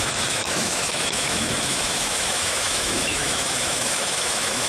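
Heavy rain falling steadily, a downpour, with two sharp clicks about a second in.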